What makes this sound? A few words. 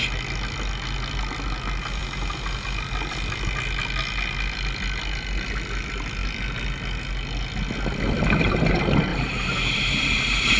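scuba regulator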